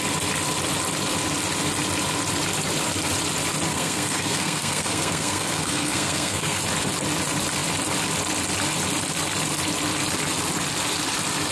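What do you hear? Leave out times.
Cherry tomatoes and capers frying in oil in a pan, a steady sizzle.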